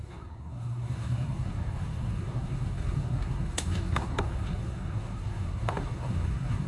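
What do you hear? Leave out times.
Electric air compressor running with a steady low motor hum, building air to fill the bus's empty air system.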